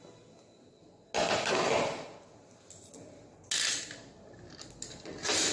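Three short handling noises, about two seconds apart, from kitchen things being picked up or set down on a stone floor. The first is the longest.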